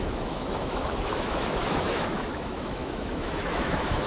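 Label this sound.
waves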